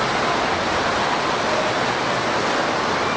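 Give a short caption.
Torrential rain pouring down on paved ground and water: a dense, steady hiss of a heavy downpour.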